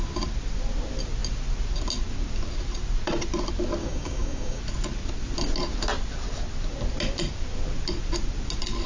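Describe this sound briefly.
Steel tweezers tapping and clicking against a machined aluminum pin tray as small brass lock pins are picked up and set down into its slots, in scattered light clicks with a few quick clusters.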